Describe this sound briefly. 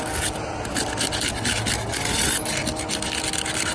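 A flat shingle-removal tool scraping and prying under an asphalt roof shingle to unseat it, a steady run of scratchy rasping with small irregular crackles. The shingle is brittle and sheds granules as it is worked loose.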